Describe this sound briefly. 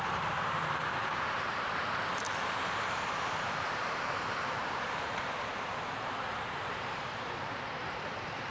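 Airbus A380 four-engine jetliner at takeoff thrust: a steady, distant jet roar through the takeoff run, liftoff and initial climb.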